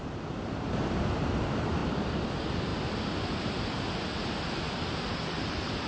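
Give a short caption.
Triple Falls' cascades rushing over rock ledges.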